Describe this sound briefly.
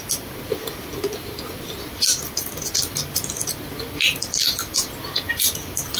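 Close-up eating sounds of a person chewing grilled potato cakes: irregular sharp wet mouth clicks and lip smacks, coming in clusters.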